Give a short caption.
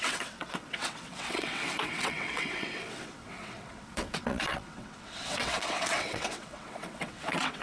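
Handling noise from a Segway Ninebot F40 electric scooter being moved and turned over.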